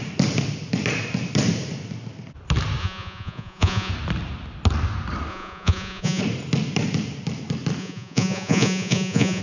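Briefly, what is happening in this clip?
Basketball dribbled on a hardwood court: a long run of sharp, quick bounces, each ringing briefly in a large empty arena.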